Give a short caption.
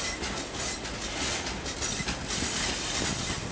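Ore freight train rolling on broad-gauge track, its wagon wheels clicking steadily over the rail joints.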